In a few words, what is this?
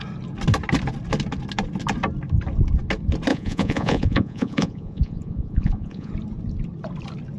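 boat handling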